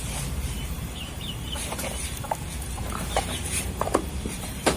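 Chickens clucking faintly, with a few sharp clicks scattered through the second half.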